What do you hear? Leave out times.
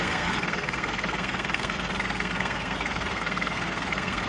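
Boeing 747-400's four turbofan engines running at taxi power as the jet rolls along the runway: a steady rumble and hiss with a thin high whine.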